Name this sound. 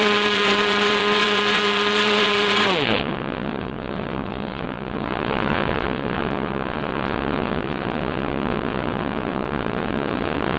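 RC plane motor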